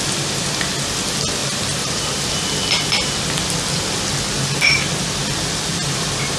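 Chopped onions frying in oil in a pan, sizzling steadily. A few light clinks come about two and a half seconds in and again about four and a half seconds in.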